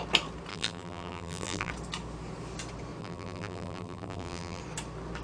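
Soft eating sounds: a plastic spoon clicking and scraping in a plastic takeout tray of rice, a handful of short scattered clicks over a steady low hum.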